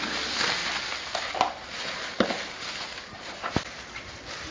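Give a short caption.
Raw lamb cuts and bone pieces being set down into a large aluminium basin, with three sharp knocks on the metal and a steady crinkling of plastic bags.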